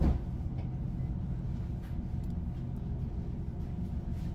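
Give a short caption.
Inside a Class 156 Sprinter diesel multiple unit running along the line: its Cummins diesel engine gives a steady low drone under the rumble of wheels on rail. A few sharp knocks come through.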